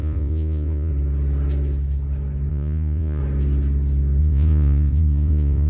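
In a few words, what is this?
machine hum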